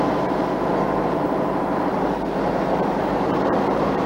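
Tatra truck's diesel engine running steadily as the truck drives along.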